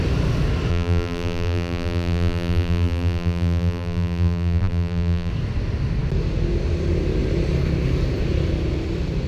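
Steady low rumble of road traffic, with a faint steady hum in the second half.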